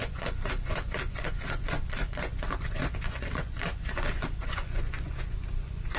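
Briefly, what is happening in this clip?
A deck of tarot cards shuffled by hand.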